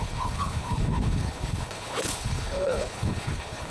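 Golf club striking a golf ball: a single sharp, crisp crack about two seconds in, with wind rumbling on the microphone.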